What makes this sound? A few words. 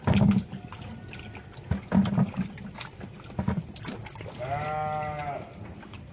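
cucumber washing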